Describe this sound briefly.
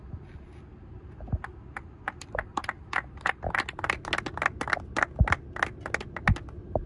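A small group clapping by hand.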